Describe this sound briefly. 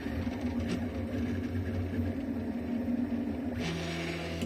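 Delta 3D printer printing, its stepper motors running with a steady whirring hum as the print head moves around the part.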